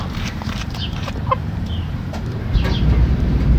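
Young chickens clucking softly with short, high calls while they eat, with a few sharp clicks among them. A low rumbling noise joins about two and a half seconds in.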